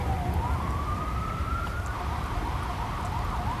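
A faint siren wailing: one tone falls slowly in pitch, rises again over about two seconds, then wavers more faintly, over a steady low rumble.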